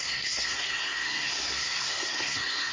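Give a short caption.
Bathroom sink faucet running into the basin, a steady rush of water.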